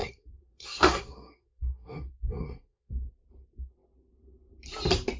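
Cam-switched small electric motor working one string-driven wooden finger of an automaton hand, as a hand-turned pinwheel trips its switches: a few sharp clicks and knocks, loudest about a second in and near the end, with a faint steady motor hum between them.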